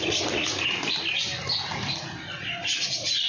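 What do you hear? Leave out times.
Domestic pigeons flapping their wings in several short flurries of wingbeats as they take off and flutter about.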